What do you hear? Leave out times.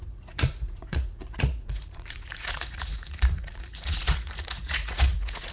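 Football trading cards from a Finest mini box being handled and flipped through, with a plastic wrapper crinkling and tearing. The result is a run of short rustles and clicks.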